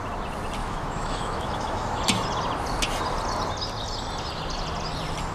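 Outdoor ambience: a steady background hiss with small birds chirping throughout, and a few sharp clicks.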